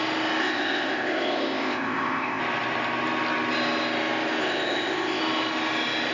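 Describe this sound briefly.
Surface grinder's wheel grinding a machine table's guideways under a spray of coolant emulsion, taking another 0.02 mm cut to clean up scoring. It makes a steady grinding hiss over a constant hum from the wheel.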